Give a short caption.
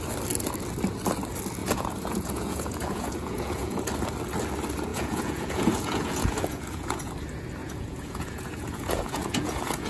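Small tyres of a two-wheel tow dolly and a utility trailer rolling over loose gravel: a steady crunching with many small clicks of shifting stones.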